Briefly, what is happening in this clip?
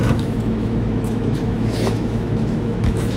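Close-miked eating sounds: sticky braised meat on the bone being torn apart by hand.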